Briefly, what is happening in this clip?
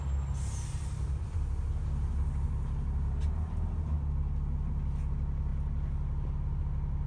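Interior sound of an Alexander ALX400-bodied Dennis Trident double-decker bus under way: a steady low engine and drivetrain drone with a whine that shifts in pitch as it changes speed.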